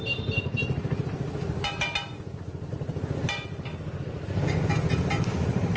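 Metal spatula scraping and clinking on a large flat iron griddle as noodles and vegetables are stir-fried, the strikes ringing briefly and coming every second or so, several in quick succession near the end. Under it runs a steady low, engine-like rumble.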